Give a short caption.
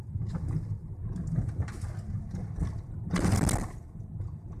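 Car interior noise while driving on a gravel track: a steady low engine and tyre rumble, broken by a few short louder bursts of noise as the car goes over rough ground.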